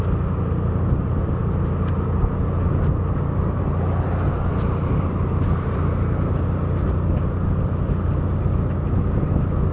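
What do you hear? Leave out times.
Motor scooter cruising at steady speed in heavy rain: a constant engine drone under an even rush of wind and the hiss of tyres on the wet road.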